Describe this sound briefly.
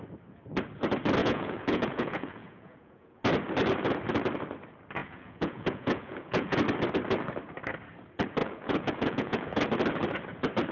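Fireworks display: dense volleys of bangs and crackling from bursting aerial shells, coming in waves with brief lulls between them.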